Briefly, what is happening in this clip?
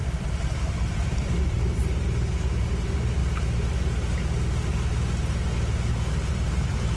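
Kent 28 motor cruiser's inboard engine running steadily while underway, with a low, even drone.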